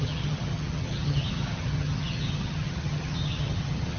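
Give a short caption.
Outdoor summer insect sound.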